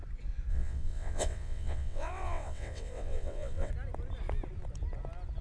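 A low rumble of wind on the microphone throughout, with a single sharp crack about a second in: a cricket bat striking the ball. Shouting voices follow.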